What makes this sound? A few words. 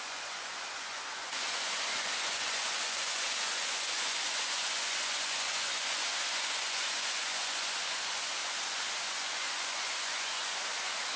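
ambient noise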